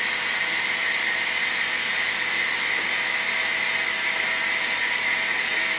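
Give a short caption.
Steady hiss with a faint high whine.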